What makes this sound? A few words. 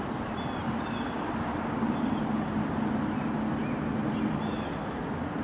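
freight train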